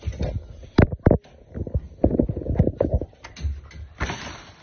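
Handling noise from a phone being carried and moved about: two sharp knocks about a second in, then rubbing and rustling against the microphone.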